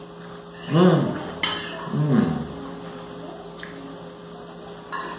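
A steady electrical hum, with a man's voice making two brief sounds while he eats, and a couple of light clicks of a fork and knife on a plate.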